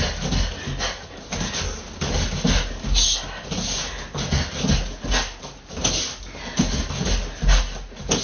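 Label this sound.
breathing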